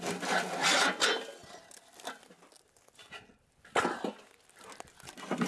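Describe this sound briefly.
Old glass jars and metal canning debris being picked up and handled, rattling, clinking and scraping in three bursts.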